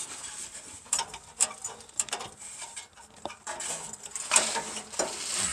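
Hands working a fuel line quick-connect fitting onto a fuel filter: irregular small clicks, knocks and scraping of metal and plastic parts, busiest about four and a half seconds in.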